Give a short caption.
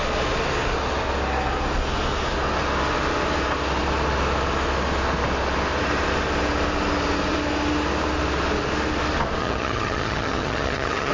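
Kobelco SK210LC tracked excavator working.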